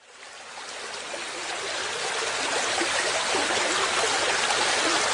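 Running water, a steady rushing that fades in from silence over the first two seconds or so.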